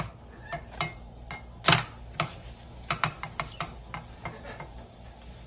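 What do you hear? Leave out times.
Clatter of a spatula and Tefal nonstick crepe pans on a gas stove while crepes are flipped: a string of irregular sharp taps and knocks.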